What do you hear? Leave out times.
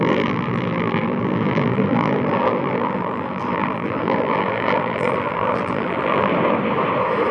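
Eurofighter Typhoon's twin turbofan jet engines roaring as the fighter flies its display.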